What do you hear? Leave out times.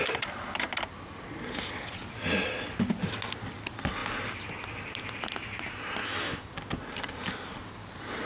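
Handling noise from a camera being moved and refocused: scattered light clicks and taps with soft rustling between them.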